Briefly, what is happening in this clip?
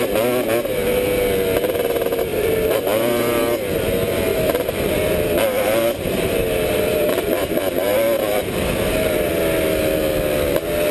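1986 Honda ATC250R three-wheeler's two-stroke single-cylinder engine under way.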